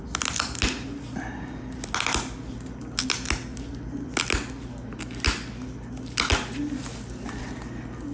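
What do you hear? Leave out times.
Flakes snapping off heat-treated Flint River chert under an antler pressure flaker.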